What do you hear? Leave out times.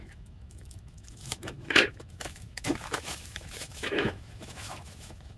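Plastic shrink wrap being torn and peeled off album packaging, crinkling in irregular rustles, with sharp clicks and taps of the album cases being handled on a table.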